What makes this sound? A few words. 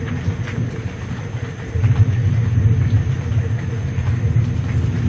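thunder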